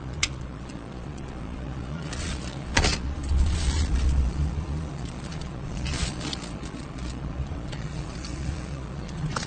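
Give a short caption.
A few sharp clicks and light scrapes of electrical wires and pliers being handled at the water pump's terminal box, over a constant low rumble.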